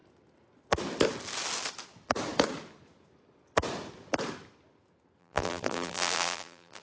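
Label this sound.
firework cake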